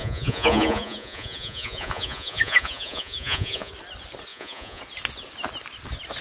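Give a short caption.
Chickens clucking and chirping.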